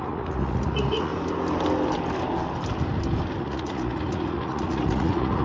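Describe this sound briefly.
Steady city road traffic noise: a continuous rumble of motor vehicles with small scattered ticks.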